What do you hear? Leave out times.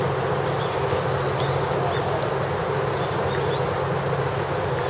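Steady low hum throughout.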